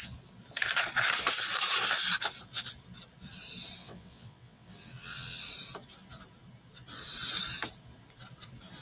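Pencil scratching across paper, drawing long wavy lines in about five strokes of a second or so each, with short pauses between.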